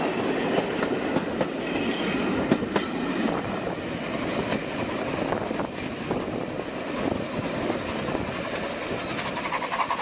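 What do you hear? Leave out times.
Passenger coaches of a steam-hauled train running through a station without stopping, their wheels clicking steadily over the rail joints.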